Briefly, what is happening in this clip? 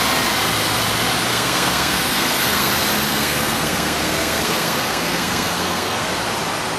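City road traffic.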